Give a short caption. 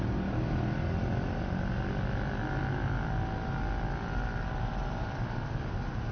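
Road traffic going past.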